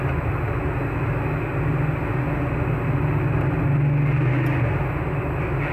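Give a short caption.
Steady background rumble with no distinct events.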